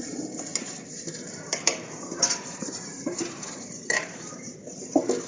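A hand rubbing oil over the base of a stainless steel plate, a steady swishing, with several light clinks and knocks as the steel plates are handled against each other.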